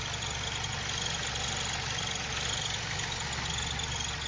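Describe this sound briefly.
Mazda 6 (GG) engine idling with a steady high-pitched whistle above the engine note. The owner traces the whistle to the exhaust manifold side and does not know its cause.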